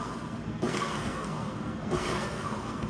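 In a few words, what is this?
food processor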